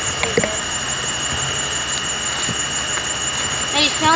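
A steady high pulsing drone of summer insects runs throughout, with a small click about half a second in. A short voice with rising and falling pitch comes near the end.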